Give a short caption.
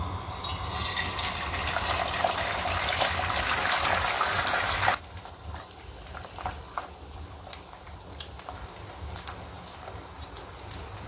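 Eggs frying in hot oil in a nonstick pan.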